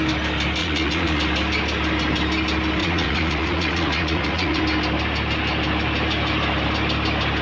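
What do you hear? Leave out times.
New Holland 55-56 tractor's diesel engine running steadily with the Tümosan S690 baler hitched behind, heard from inside the cab, with a steady whine over the engine.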